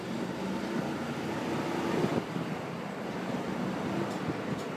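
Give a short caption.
Steady rumble and rattle of a golf cart riding over an interlocking brick-paved street.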